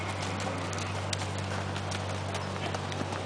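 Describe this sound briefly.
Horse hoofbeats at a canter on a sand arena: an uneven scatter of soft thuds and clicks.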